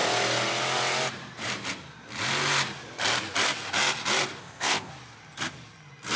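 Monster truck engine revving hard in a series of throttle blips: a long burst at the start, several short stabs through the middle, and another long burst near the end.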